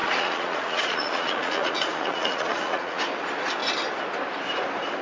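CAT 374F excavator with its C15 diesel running as the upper structure swings round, with a dense mechanical noise and a run of short clanks and knocks in the middle, plus faint high squeaks.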